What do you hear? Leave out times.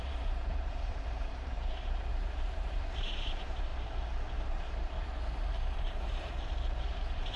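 Steady low rumble of road and wind noise heard from the follow car rolling downhill at speed.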